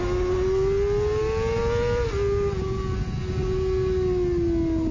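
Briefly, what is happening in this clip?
Sport motorcycle engine at high revs, heard from on board at speed.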